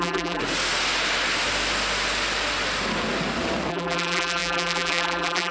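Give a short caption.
Fireworks display at close range: a loud, continuous rushing crackle and hiss from streams of sparks, with no separate bangs standing out.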